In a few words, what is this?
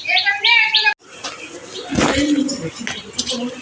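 bird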